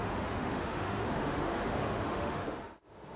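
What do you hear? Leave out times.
Busy city road traffic, a steady noise of cars and trucks.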